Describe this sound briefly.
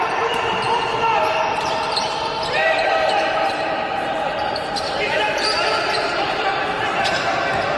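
Basketball being dribbled on a hardwood court, with players' and coaches' voices in a large, near-empty arena.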